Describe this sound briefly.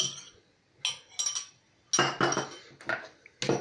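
A metal spoon clinking and scraping against a china plate and a plastic blender jug as chopped fruit and strawberries are spooned in, in irregular knocks and clatters.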